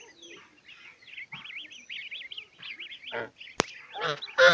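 Goslings peeping in rapid, wavering high chirps, and from about three seconds in an adult domestic goose gives several short honking calls, the loudest near the end. A single sharp click just before four seconds.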